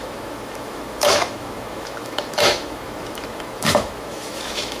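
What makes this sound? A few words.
slime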